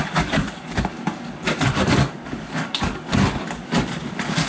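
Tape on a cardboard shipping box being slit with a small blade and the box handled: irregular scratching, scraping and rustling of cardboard and tape, loudest about three and a half seconds in.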